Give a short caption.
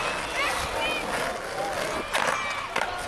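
Skateboards and scooters rolling and clacking on a concrete skate park, with a few sharp board-on-concrete impacts.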